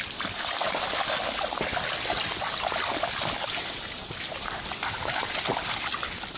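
A Jack Russell terrier wading and splashing through a shallow creek, water sloshing and trickling around its legs in many small splashes.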